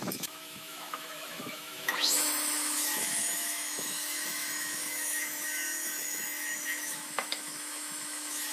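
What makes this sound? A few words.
table saw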